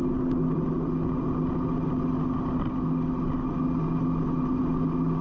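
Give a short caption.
Harley-Davidson V-twin motorcycle engine running at a steady highway cruise, with wind and road noise rushing past the fairing.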